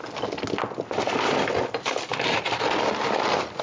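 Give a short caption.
A shovel scraping across old wooden planks and scooping up broken rubble and dust, the chunks clattering as they are tipped into a woven bulk bag whose fabric rustles and crinkles as it is handled.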